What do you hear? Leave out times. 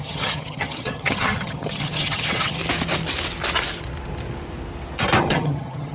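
Parcels being handled and pushed into the metal compartments of an Amazon Hub parcel locker, a string of clicks, scrapes and rustles.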